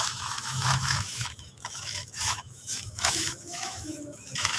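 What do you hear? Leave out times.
A hand scraping damp, gritty sand-and-cement mix across a plastic sheet in a series of short crunchy strokes.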